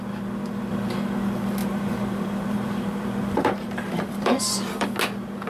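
Kitchen things handled on a countertop: a few light knocks and a brief plastic rustle in the second half, over a steady low hum. The blender is not yet running.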